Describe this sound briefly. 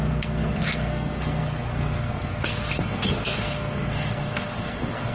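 Camp cooking preparation: scattered clicks and clinks of utensils and dishes being handled, over a low steady hum.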